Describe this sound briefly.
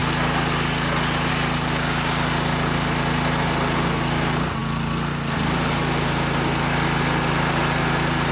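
Pressure washer's small gas engine running steadily under load.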